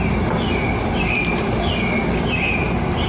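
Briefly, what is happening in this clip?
A bird calling outside.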